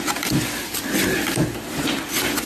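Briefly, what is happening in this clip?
Topps baseball cards being thumbed through by hand, one card at a time off a stack: quiet, irregular clicks and slides of card stock.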